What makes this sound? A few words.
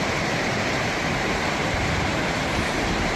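floodwater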